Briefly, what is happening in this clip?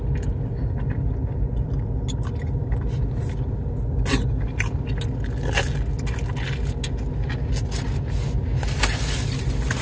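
A person chewing a mouthful of crusty Detroit-style pizza close to the microphone: many small crunching and wet mouth clicks. A steady low hum runs underneath.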